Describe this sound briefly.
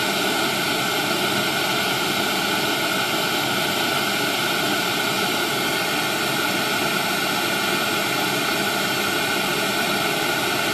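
Steady, unchanging hiss with no distinct events.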